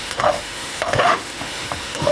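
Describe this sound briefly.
Broccoli and sliced garlic with soy sauce sizzling in a frying pan, a steady hiss.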